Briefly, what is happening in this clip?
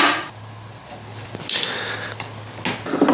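Espresso puck preparation.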